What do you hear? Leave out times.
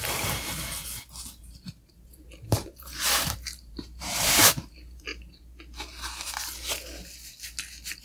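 Close-miked eating of pepperoni pizza: crunching bites of crust and steady chewing.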